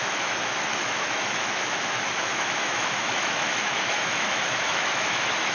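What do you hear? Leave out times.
Rain falling steadily on corrugated metal roofs and surrounding trees.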